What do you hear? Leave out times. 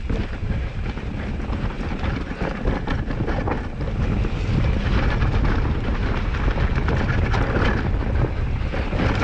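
Wind buffeting the microphone of a handlebar camera on a mountain bike ridden fast down a rough dirt trail, with tyre rumble and many short knocks and rattles from the bike over bumps.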